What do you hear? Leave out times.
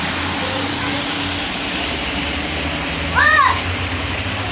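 Small garden water feature splashing steadily as water pours off a stone ledge onto pebbles.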